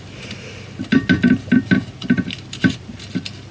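Dried oak leaves and dyed paper crackling and rustling as fingers lift and handle them. The sound is faint, a run of small crackles from about a second in until about three seconds.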